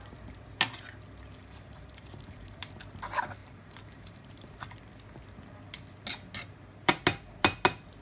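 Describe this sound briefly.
Metal tongs tossing spaghetti in meat sauce, knocking and clinking against the pan at irregular moments.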